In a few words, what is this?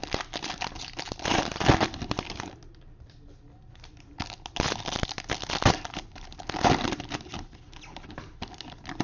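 cellophane wrapper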